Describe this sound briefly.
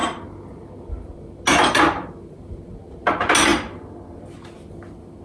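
Ceramic cups and mugs being set down on a kitchen cabinet shelf while dishes are put away.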